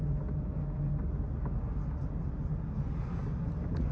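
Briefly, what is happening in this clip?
Cabin noise of a city bus on the move: a steady low engine drone and road rumble.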